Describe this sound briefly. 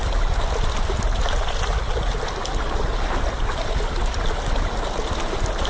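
Steady rushing water, like a flowing stream, running on without a break.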